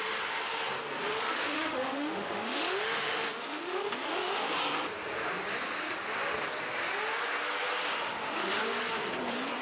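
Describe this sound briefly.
Formula Drift cars drifting through a turn: engines revving hard over and over.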